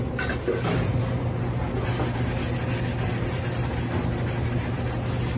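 Hot boil-out water draining from a deep fryer's drain valve into a stainless stock pot, a steady rush with a couple of knocks near the start, over a steady low hum.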